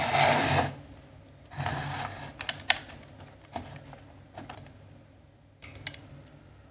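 An opened hard drive being handled on a wooden desk: sliding and scraping as it is turned over, then a series of sharp clicks and knocks as the power connector is pushed in. No motor spin-up follows, since the drive is getting no power.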